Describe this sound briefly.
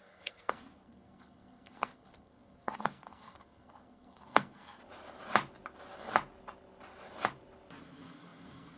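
Kitchen preparation sounds: scattered clicks and knocks of utensils, dishes and containers being handled.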